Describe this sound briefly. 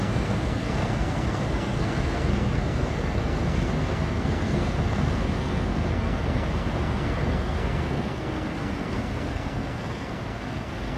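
Steady low hum of a passing coaster's engine over rushing, churning water, with wind noise on the microphone.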